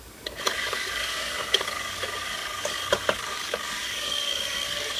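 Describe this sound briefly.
Small battery motor and plastic gears of an Itazura cat coin bank whirring, with clicks.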